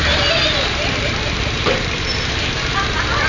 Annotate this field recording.
In front of the restaurant, traffic sound, At the intersection